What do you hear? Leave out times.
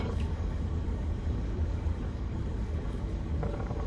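Steady low background hum.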